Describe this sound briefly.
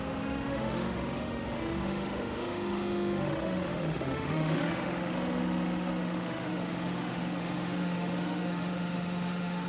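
A diesel semi truck's engine running hard under heavy load as it drags a weight-transfer pulling sled.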